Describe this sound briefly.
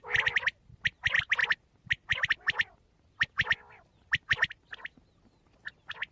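Common quail calling.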